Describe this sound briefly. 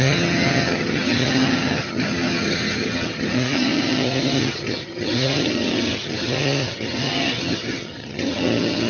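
Pole hedge trimmer's small engine revving up and down over and over as the throttle is squeezed and released while cutting a shrub.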